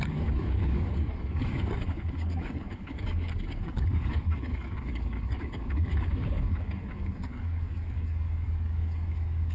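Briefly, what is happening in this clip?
Low rumble of a double-decker tour bus driving through city streets, heard from its top deck.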